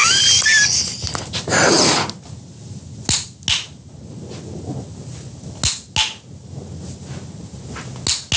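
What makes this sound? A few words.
finger snap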